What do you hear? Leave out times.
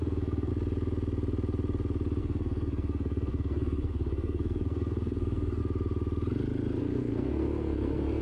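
Enduro motorcycle engine running continuously under changing throttle, its pitch rising and falling with several brief revs.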